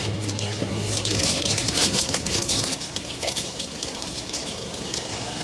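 Rapid crackling and clicking, densest about a half to two and a half seconds in, over a steady low hum.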